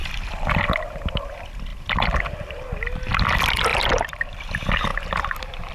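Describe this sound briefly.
Choppy sea water sloshing and gurgling around a camera bobbing at the waterline, muffled whenever it dips under, with sudden splashes as waves slap over it, several of them sharp and loud later on.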